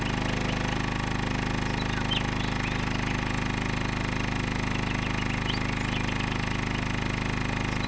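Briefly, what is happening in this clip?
Small electric hobby motor driving a miniature chilli-grinding machine by a belt. It starts with a burst of rapid crackling clicks as the wire is touched to the motor's contact.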